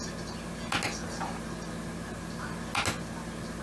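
Sharp clicks from a computer's keys or buttons being pressed: a quick pair about a second in and another pair about three seconds in, over a faint steady background.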